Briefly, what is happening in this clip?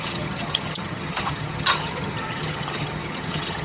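Hands mixing raw chicken pieces with spice paste, yogurt and oil in a pan.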